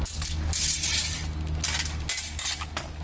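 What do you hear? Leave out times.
Steel swords and metal bucklers clashing in sword-and-buckler sparring.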